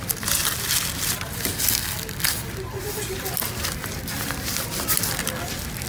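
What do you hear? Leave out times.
Gold metal kiss-lock clasp of a small leather coin purse snapping.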